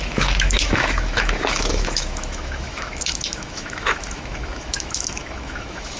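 A soapy wash mitt wiping over a wet car door, with soft wet rubbing, dripping and sloshing, and a few small clicks. A bucket is set down about half a second in.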